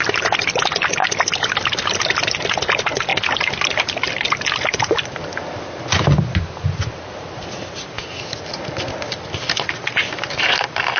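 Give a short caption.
Handling sounds from model-painting work.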